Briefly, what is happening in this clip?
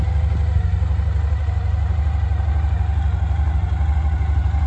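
Suzuki DL1000 V-Strom's 90-degree V-twin engine idling steadily, a constant low-pitched running sound.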